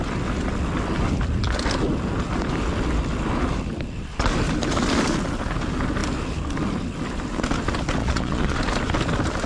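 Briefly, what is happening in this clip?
Mountain bike riding down a dirt trail: wind rushing over the camera microphone, tyres rolling over dirt and rock, and the bike rattling with frequent knocks.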